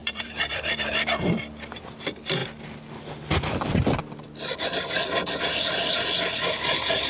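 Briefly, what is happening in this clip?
Drawknife shaving a cedar plank clamped in a shaving horse into thin canoe sheathing: repeated scraping strokes of the blade along the wood.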